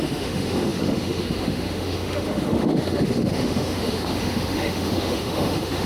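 Steady low hum of a passenger boat's engine, with wind buffeting the microphone in gusts, the strongest about three seconds in.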